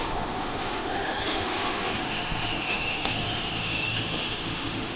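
Footsteps crunching through dry leaf litter with the rustle of a handheld camera, over a steady noisy rumble; the sound cuts off suddenly at the end.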